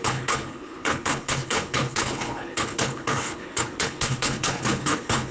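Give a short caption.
Welder's chipping hammer striking slag off a freshly laid stick-weld bead on steel plate.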